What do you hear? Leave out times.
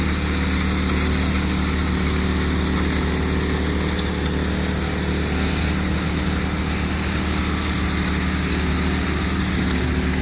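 Several walk-behind power trowels (concrete 'helicopters') running together, their small engines giving a steady drone as the rotating blades float a fresh concrete slab.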